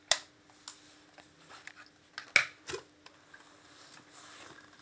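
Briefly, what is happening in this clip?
Sharp clicks and knocks of a hard plastic underwater camera housing being handled, its latches unclipped and the case separated into its front and back halves. The clicks come irregularly, a dozen or so.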